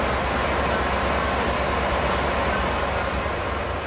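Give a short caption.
Amtrak F59PHI diesel locomotive idling at a station platform, a steady rumbling hum.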